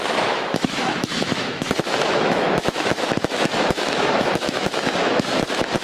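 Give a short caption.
Fireworks display.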